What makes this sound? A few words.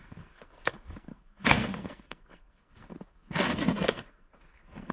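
snow shovel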